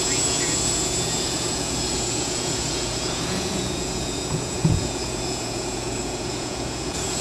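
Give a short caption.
X525 quadcopter's motors and propellers buzzing steadily in flight, the pitch wavering up and down as the throttle changes.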